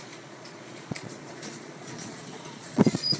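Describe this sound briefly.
Elevator car running with a low steady hum.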